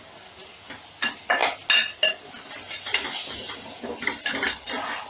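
A spatula stirring minced mutton in a pot, knocking against the pot a few times, loudest about two seconds in, then softer stirring and scraping.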